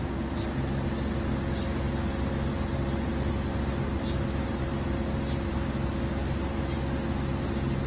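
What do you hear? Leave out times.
Samsung DC inverter air conditioner's outdoor unit running: a steady hum from the compressor and fan, a steady tone over a low rumble. The system is short of R32 refrigerant, its suction pressure settled at only about 50, which the technician reads as a gas leak.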